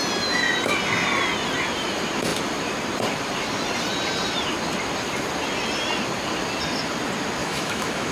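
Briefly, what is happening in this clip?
Outdoor ambience with a steady hiss, a rapid high trill early on and high descending chirps later. A few sharp knocks stand out.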